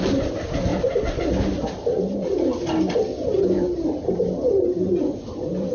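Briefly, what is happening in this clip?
Alföldi-Körösi tumbler pigeons cooing, one low falling phrase after another, overlapping and running on without a break.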